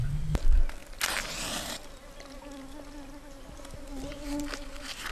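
A wooden match struck on the side of its matchbox about a second in: a short scratch with a brief hiss as it flares. After that, a flying insect buzzes close by, a steady hum that wavers slightly in pitch.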